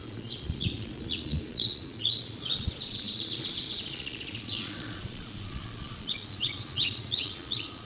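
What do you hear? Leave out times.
Songbirds singing: quick series of short, high, downward-sweeping chirps and trills, several in rapid runs.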